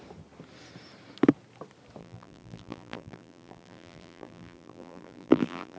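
A dog's paws patting and crunching in snow as she moves about, with many small scattered ticks and two louder sharp knocks, one about one and a half seconds in and the loudest about five and a half seconds in.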